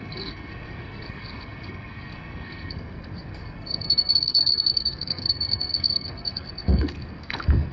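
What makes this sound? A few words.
insects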